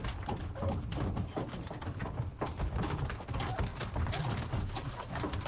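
Knocks and rattles of a truck-bed dog box being worked open by hand to let beagles out, with the dogs' voices mixed in.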